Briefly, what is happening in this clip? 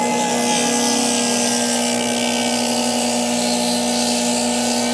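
A small bench-top edge sander's electric motor running with a steady hum while the edge of a glued, layered leather belt is sanded on its drum, giving a continuous hiss.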